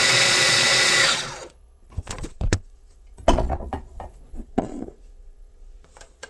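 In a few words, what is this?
kitchen appliance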